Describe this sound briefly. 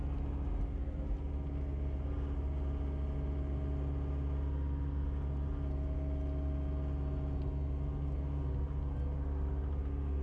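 Skid steer loader's engine running steadily under load, heard from inside the cab while it carries a cornstalk bale.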